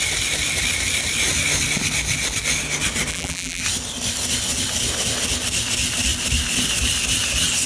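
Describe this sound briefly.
A rag rubbing over a copper sledge hammer head in short, quiet strokes.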